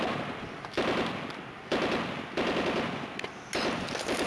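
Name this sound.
machine gun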